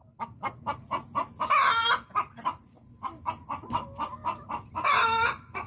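Chickens clucking: a quick run of short clucks, about four a second, broken twice by a louder, drawn-out call, about two seconds in and again near the end.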